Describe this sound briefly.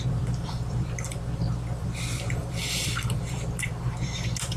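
A person biting into and chewing a soft cold-cut sub on a white roll: faint, irregular wet clicks and smacks.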